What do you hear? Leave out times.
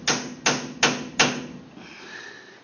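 Ball-peen hammer striking metal, each blow ringing briefly: a few single blows.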